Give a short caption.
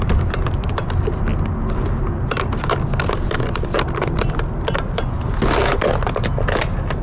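Irregular sharp snaps, clicks and crackles from handling in a dead birch tree: dry twigs and bark breaking and gear knocking as the climber moves about.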